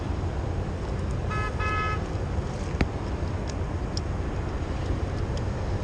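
Steady low rumble of wind and distant city traffic heard from high on a building, with a short horn toot from far below about a second in and a sharp click a second later.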